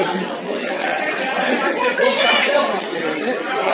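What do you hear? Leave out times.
Indistinct chatter and calls from several players and spectators at a football pitch, the voices overlapping with no clear words.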